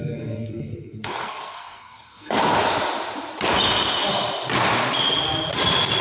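Badminton rally in a reverberant hall: rackets strike the shuttlecock with sharp cracks about once a second, starting about one and a half seconds in. Shoes squeak briefly on the court floor between the hits.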